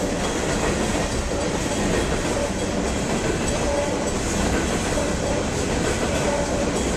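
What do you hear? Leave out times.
Coal train's open-top hopper cars rolling past, a steady loud rumble and rattle of wheels on rail.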